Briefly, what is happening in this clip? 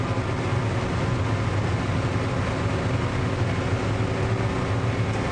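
Car engine at high revs heard from inside the cabin while lapping a racetrack, with steady wind and road noise.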